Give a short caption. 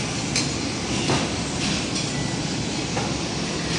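Steady rumbling background noise of a factory workshop, with several faint clicks and knocks scattered through it.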